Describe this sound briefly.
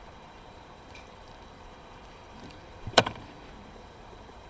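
Handling noise of a plastic action figure.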